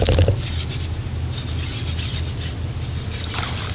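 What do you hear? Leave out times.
Sounds of fishing from a small boat on calm water: a steady low hum under a light wash of water noise.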